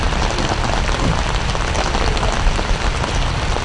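Steady rain pattering: an even hiss full of fine drop ticks.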